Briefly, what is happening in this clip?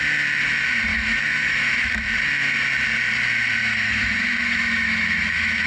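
Sport motorcycle engine running on the move, its pitch falling and rising several times.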